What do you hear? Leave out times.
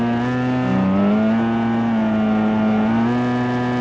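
Flying-wing UAV's propeller motor running in flight, heard from the onboard camera.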